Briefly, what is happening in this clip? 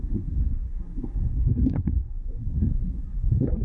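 Muffled, low rumbling and gurgling of water moving around a camera held underwater, with a few sharp knocks and clicks.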